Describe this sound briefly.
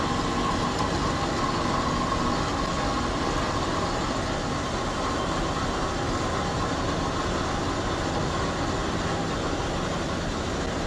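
RMT S-Smart CS 12-13 automatic dual-column bandsaw cutting through a 4-inch 304 stainless steel round bar: steady machine running with a held whine of the blade in the cut.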